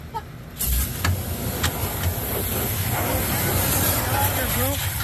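Pressure-washer wand spraying water into a grain auger's hopper: a loud, steady hiss that starts suddenly about a second in. The spray is thawing the ice packed around the auger flighting, which would tear off if the auger were engaged while frozen.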